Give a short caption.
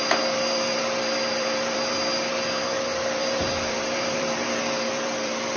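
Upright vacuum cleaner running over carpet, its motor hum wavering in pitch as it is pushed about.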